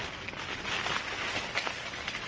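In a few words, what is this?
rustling vegetation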